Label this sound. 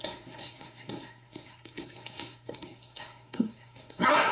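puppy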